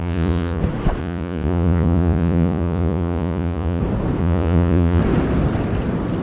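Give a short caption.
Ocean surf washing and breaking against jetty rocks, a steady rush, with wind buffeting the microphone.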